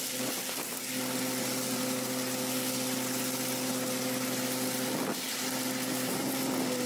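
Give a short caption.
Vacuum excavation: a steady pitched drone from the suction and pump machinery over the hiss and rush of a high-pressure water jet washing soil loose and slurry being sucked up a large hose.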